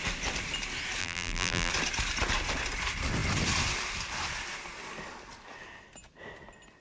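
Mountain bike rolling over a trail thick with dry fallen leaves: a steady rushing tyre-and-leaf noise that dies away as the bike slows to a stop about five seconds in, followed by a few light clicks.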